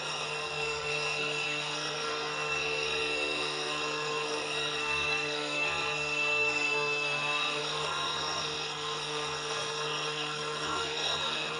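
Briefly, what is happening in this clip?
Power tool running steadily while scraping and rubbing rust and dirt off a Corvette C3 suspension part.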